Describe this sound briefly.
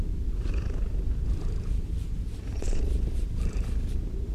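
Domestic cat purring steadily, with short soft higher-pitched noises at intervals.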